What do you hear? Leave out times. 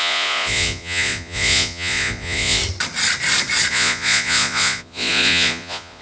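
Belt grinder running with a steel blade pressed against the abrasive belt in two rasping spells.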